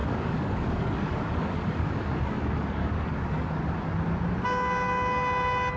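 A single horn blast lasting about a second, sounding near the end over the steady noise of heavy street traffic.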